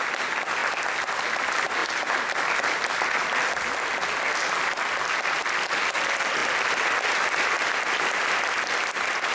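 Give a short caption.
Audience applauding steadily, a dense wash of hand-clapping.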